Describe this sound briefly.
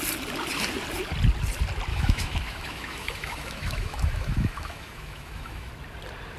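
Shallow seawater lapping and trickling over pebbles and rocks at the shoreline.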